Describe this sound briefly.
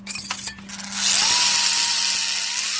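Metalworking power tools on steel, in several short segments. Bursts of sharp clicking and crackling alternate with long stretches of a hissing tool whine whose pitch wavers as it loads.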